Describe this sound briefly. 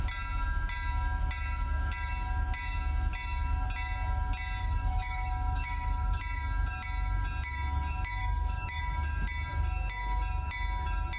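Small diesel switcher locomotives running.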